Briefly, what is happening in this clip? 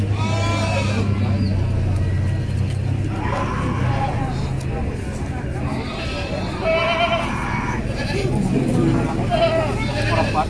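Goats bleating.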